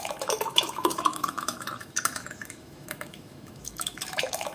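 Thick juice poured from a jug into a glass mug, splashing and gurgling into the glass, in two pours with a quieter gap between them.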